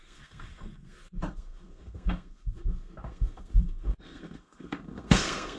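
Nylon rustling and soft knocks as a sleeping bag is rolled up and an inflatable sleeping pad is handled, with a loud rush of air near the end as the pad's valve is opened and it starts to deflate.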